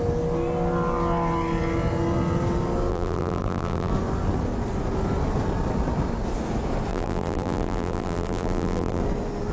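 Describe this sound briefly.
Honda Hornet 600's inline-four engine running at highway speed, with heavy wind rush over the rider's camera microphone.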